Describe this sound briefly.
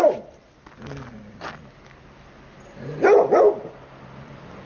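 Dog barking in a boarding kennel.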